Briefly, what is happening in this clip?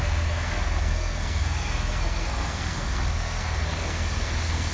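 Bulleid West Country class steam locomotive 34046 Braunton beside the platform, with a steady low rumble under a general hiss of noise.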